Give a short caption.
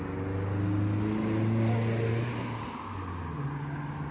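Cars passing on the road.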